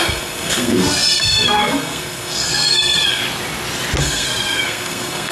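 A cat meowing faintly three times, about a second and a half apart, each call rising and then falling in pitch. A single sharp click follows about two-thirds of the way through.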